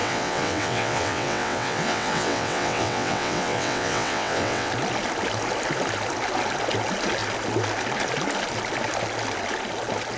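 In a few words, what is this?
stream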